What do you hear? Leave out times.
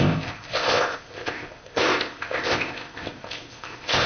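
Vacuum-pack plastic being cut open and pulled off pieces of cured venison: several bouts of crinkling plastic with handling knocks.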